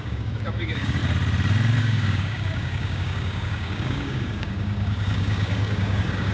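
Engines of cars and a motorcycle idling and creeping in slow street traffic, a steady low rumble.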